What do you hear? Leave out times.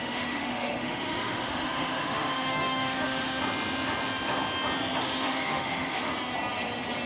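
Shop vacuum running steadily with a whining motor over the rush of air.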